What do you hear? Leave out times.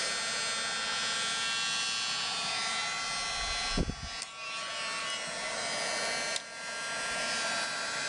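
Handheld heat embossing tool blowing steadily, a continuous fan whir with a steady hum, as it melts black embossing powder on a stamped sentiment.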